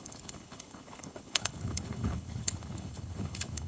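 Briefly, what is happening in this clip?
Ambience mix of a crackling fire, a steady low rumble with scattered pops, and occasional clinks of crockery and cutlery.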